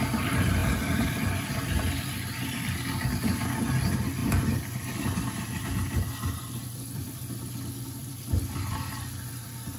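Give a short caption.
InSinkErator garbage disposal running with water flowing into it: a steady motor hum under irregular rattling and knocking as food is ground up.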